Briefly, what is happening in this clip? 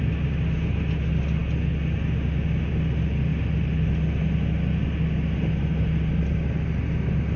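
Articulated four-wheel-drive tractor's diesel engine running steadily, heard from inside the cab as a constant low drone while it reverses with an air seeder in tow.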